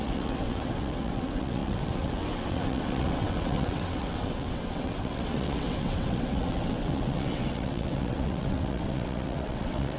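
Ocean surf washing and foaming against a sandstone rock shelf, a steady low rush of breaking water, with wind rumbling on the microphone.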